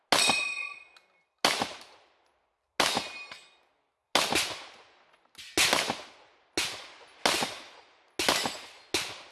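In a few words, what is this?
pistol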